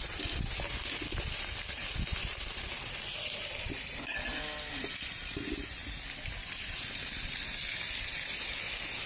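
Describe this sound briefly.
Chicken pakora deep-frying in hot oil in a metal kadai: a steady sizzling hiss, with scattered sharp clicks through it.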